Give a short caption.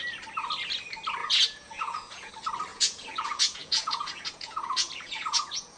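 Many small cage birds chirping together: dense, short, high chirps throughout.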